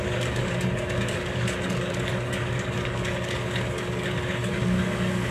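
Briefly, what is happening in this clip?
A steady low mechanical hum with a constant tone, and scattered light clicks and taps over it.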